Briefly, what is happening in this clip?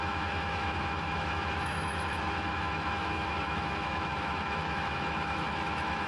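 Harrison lathe running under power with a steady mechanical whine over a low hum, its spindle turning a 12 mm stainless bar that is being drilled from the tailstock.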